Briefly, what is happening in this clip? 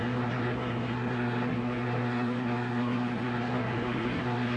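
Ultralight aircraft's engine and propeller running steadily in cruising flight, heard from the open cockpit.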